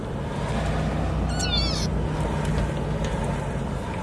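Road and engine rumble inside a moving car's cabin. About one and a half seconds in comes one brief, high, wavering squeal.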